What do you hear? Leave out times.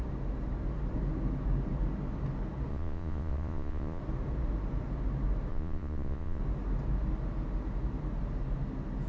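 Car cabin noise while driving at city speeds: a steady low rumble of road and engine, picked up by the windscreen-mounted dash cam's built-in microphone.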